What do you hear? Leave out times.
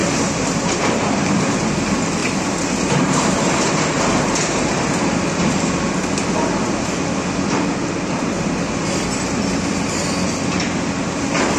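JCB JS290 tracked excavator working hard digging into broken rock: the engine and hydraulics run loud and steady under load, with the bucket grinding through the stone and an occasional sharp knock of rock against steel.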